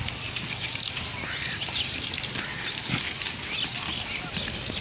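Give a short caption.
Goats grazing close by, tearing and chewing grass in many quick, crisp crunches.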